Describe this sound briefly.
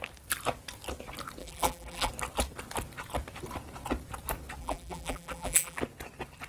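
A person chewing food close to the microphone.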